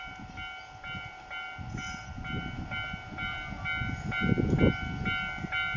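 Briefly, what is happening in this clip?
A level crossing warning bell rings with a rapid pulsing tone.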